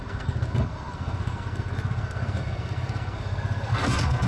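Outrigger boat's engine chugging steadily, with a low pulsing throb. About four seconds in it grows louder under a burst of rushing noise.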